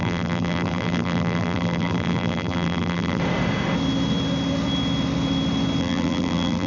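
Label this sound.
fire engine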